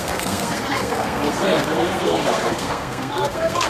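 Indistinct background voices over a steady street hum, with a few sharp clicks, the clearest near the end.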